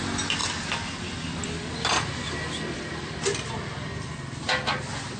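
Metal ladles and utensils clinking and knocking against steel pots and ceramic bowls while noodle-soup bowls are dished up: about seven separate sharp clinks, the loudest about two seconds in, over a steady low hum.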